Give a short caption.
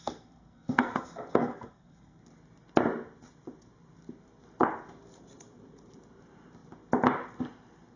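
Rolling pin being worked over a lump of polymer clay, giving a dozen or so irregular knocks and short rustles as it is pressed, rolled and shifted, with quiet gaps between them.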